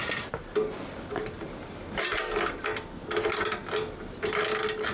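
Socket ratchet wrench clicking in several short strokes as a bolt on the chicken plucker's frame is tightened.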